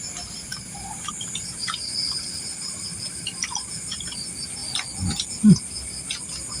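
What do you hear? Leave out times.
Steady high-pitched chirping of night insects such as crickets.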